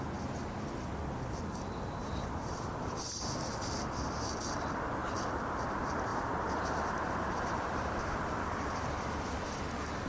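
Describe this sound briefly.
Steady distant road-traffic hum.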